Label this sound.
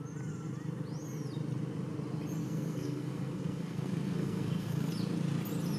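engine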